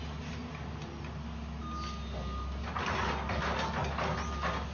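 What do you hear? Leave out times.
JCB tracked excavator's diesel engine running steadily while the bucket digs through brush and soil.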